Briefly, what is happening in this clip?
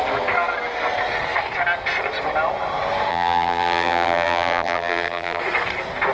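Formula 1 cars' engines running on the circuit, a high engine note rising and falling in pitch as cars pass, over a steady rumble.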